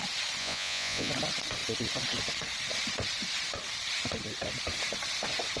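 Eel pieces, chili and greens sizzling in a hot metal pan, stir-fried with a metal ladle: a steady sizzle under frequent short scrapes and knocks of the ladle against the pan.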